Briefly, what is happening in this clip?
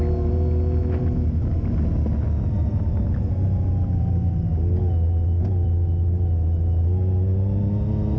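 Off-road vehicle's engine running as it drives along a dirt trail. The engine holds a steady speed.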